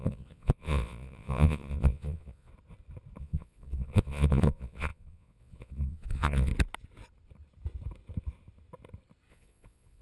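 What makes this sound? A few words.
camera handling noise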